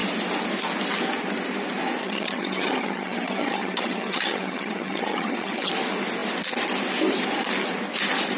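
Fresh green leaves rustling and crinkling as they are handled and laid together to make a leaf plate, with scattered sharp crackles over a faint steady hiss.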